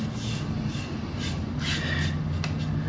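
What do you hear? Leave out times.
Foam brush stroking liquid oil-based wood stain across a flat wooden plaque: a series of soft, irregular swishing rubs.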